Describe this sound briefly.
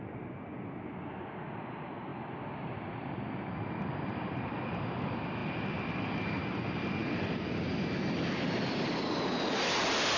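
Turbofan engines of a large jet transport running close by, a loud jet noise with a high whine that falls in pitch as the aircraft goes past.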